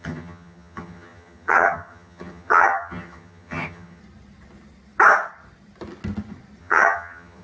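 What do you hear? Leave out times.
Small long-haired dog barking.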